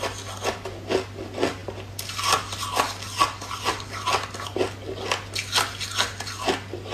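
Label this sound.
ice chewing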